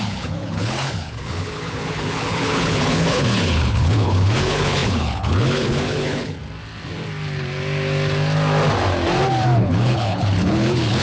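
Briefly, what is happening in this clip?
Big-engined mud-bog trucks revving hard and dropping off again and again as they plough through deep mud, with a hiss of mud and water thrown from the tyres.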